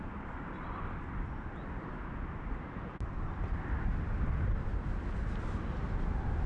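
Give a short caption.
Steady wind rumbling on the microphone.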